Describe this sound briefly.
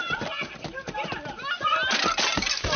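Several men shouting and yelling over one another in a scuffle.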